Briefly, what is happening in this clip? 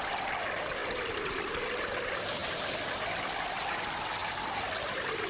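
Rushing, surging water.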